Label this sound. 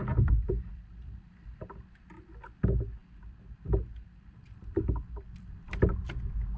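kayak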